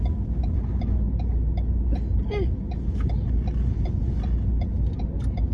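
Car heard from inside the cabin: a low engine and road rumble, with a steady ticking of about three clicks a second from the indicator relay.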